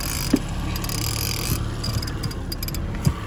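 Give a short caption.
Boat's outboard motor running steadily at low trolling speed.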